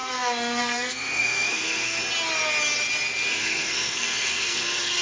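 Dremel rotary tool with a diamond cutting blade cutting through soft balsa wood: a steady motor whine over the rasp of the blade in the wood, the whine sliding lower in pitch during the first second, then holding steady.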